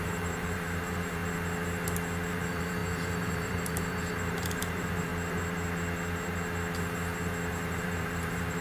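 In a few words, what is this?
electrical hum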